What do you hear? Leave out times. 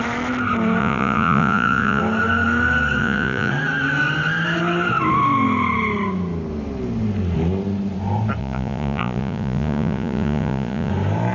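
Two cars drifting, an HR-swapped Infiniti G35 and a Nissan 350Z: the engines rev up and down over and over while the tyres squeal.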